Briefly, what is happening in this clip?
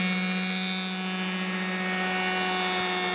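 Makita KP312 wide electric hand planer running steadily as it is pushed along a wooden beam, cutting the surface.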